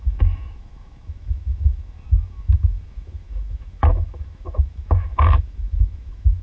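Clicks from working a laptop's touchpad and keys: a single click about half a second in, then a cluster of sharp clicks between about four and five and a half seconds in. Under them runs an irregular low thumping.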